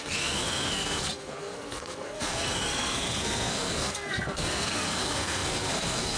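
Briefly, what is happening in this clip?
Cordless impact driver running #2 Phillips self-drilling screws into 2.3 mm C-section steel.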